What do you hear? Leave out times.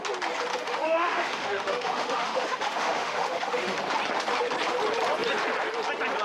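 A crowd of many people shouting and calling out at once over a constant outdoor crowd noise.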